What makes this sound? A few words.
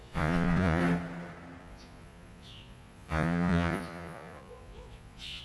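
snoring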